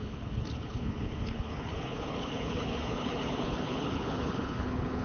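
Steady road-traffic noise with a vehicle's engine hum, slowly growing louder.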